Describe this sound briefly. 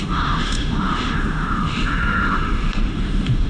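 Crows cawing.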